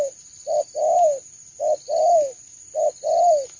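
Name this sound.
dove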